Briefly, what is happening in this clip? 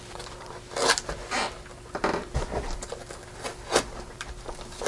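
Hands handling a taped cardboard shipping box, with scattered short scrapes, rubs and small knocks against the cardboard.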